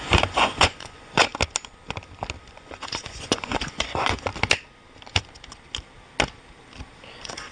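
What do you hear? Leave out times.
Handling noise.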